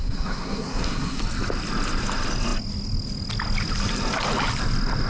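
A hooked panfish splashing faintly a few times at the lake surface as it fights on the line, over a steady thin high whine.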